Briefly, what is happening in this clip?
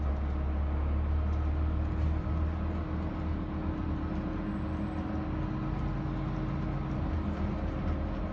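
Scania K320UB6 city bus heard from inside the passenger cabin.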